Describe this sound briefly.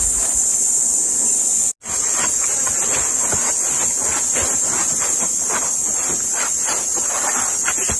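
Fallen leaves being swept off the ground in repeated soft scraping strokes, over a steady high-pitched insect drone.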